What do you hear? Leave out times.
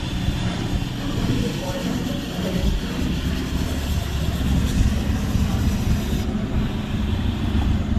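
Hot air plastic welder blowing as polypropylene filler rod is welded into a bumper cover crack.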